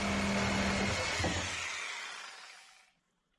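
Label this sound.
reciprocating saw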